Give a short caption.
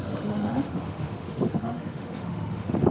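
Engine and road noise inside a moving passenger vehicle.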